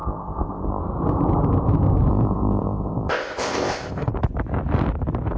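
A sudden loud gunshot, then heavy wind buffeting on the microphone with scattered clicks.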